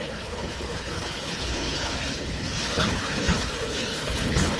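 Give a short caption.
Siemens Vectron electric locomotive rolling past close by.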